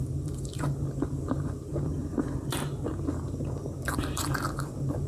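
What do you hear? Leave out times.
Close-up mouth sounds of a person biting and chewing soft marshmallows off a skewer: scattered sharp mouth clicks.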